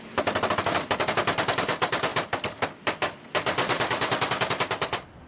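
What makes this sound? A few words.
hammer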